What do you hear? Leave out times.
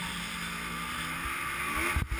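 Yamaha Phazer MTX snowmobile engine revving, its pitch falling away.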